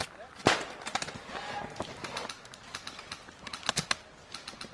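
Airsoft rifles firing single shots: sharp cracks at irregular intervals, the loudest at the very start and about a second in, with another cluster near the end.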